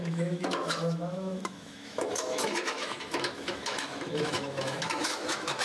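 Clicks and light knocks of a motherboard being set into a desktop PC case, with a man's low voice sounding underneath.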